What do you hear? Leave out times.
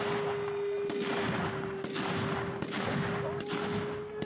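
Volley of Japanese Tanegashima matchlock muskets fired in turn.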